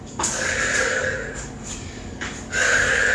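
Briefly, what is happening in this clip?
A woman breathing hard from exertion during a kneel-to-stand exercise.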